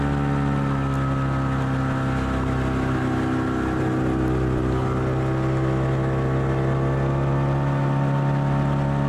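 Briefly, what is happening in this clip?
Fishing boat's engine running at a steady speed close by.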